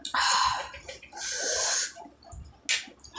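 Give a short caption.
A person slurping Maggi instant noodles off a fork.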